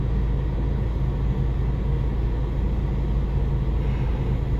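Steady low hum of a car cabin with the engine running, an even rumble with a constant low drone.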